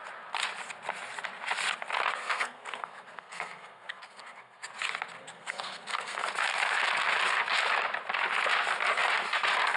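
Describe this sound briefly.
Paper rustling and crinkling as folded sheets are unfolded and handled in leather work gloves.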